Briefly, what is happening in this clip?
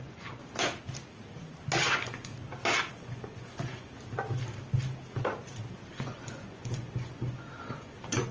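Sliced potatoes being spread by hand and with a spoon in a metal baking tray: scattered clicks and knocks against the tray.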